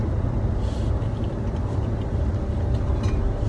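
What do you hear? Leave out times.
Steady low rumble of a pickup truck driving, engine and road noise heard from inside the cab.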